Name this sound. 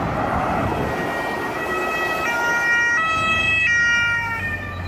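siren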